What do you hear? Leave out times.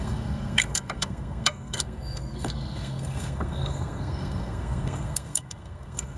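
Socket ratchet clicking in quick runs.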